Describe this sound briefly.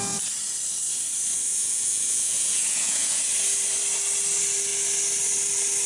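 Plasma torch of a Blue Elephant ELE1530 CNC plasma cutting machine cutting steel sheet.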